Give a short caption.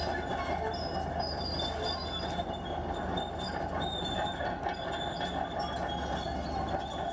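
Komatsu D65P crawler bulldozer moving dirt: its steel tracks squeal steadily and clank over a low diesel engine drone as it crawls forward under load.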